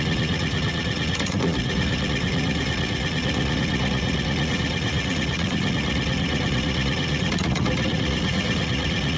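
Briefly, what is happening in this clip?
Senjo Seiki snap ring groove deburring machine running, a steady mechanical hum with several steady tones as its toothed tool head turns inside an internally toothed steel ring.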